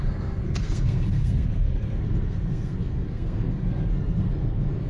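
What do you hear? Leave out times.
Steady low road and engine rumble heard inside a moving car.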